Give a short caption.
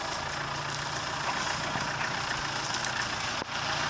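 Land Rover Defender's engine running at low revs as it crawls along a rough track, with a few sharp knocks and clicks from the vehicle over the bumps.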